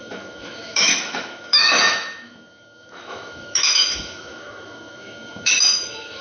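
A steel spoon clinking against a small steel cup and the frying pan as cooking oil is spooned out: four sharp, ringing clinks a second or two apart.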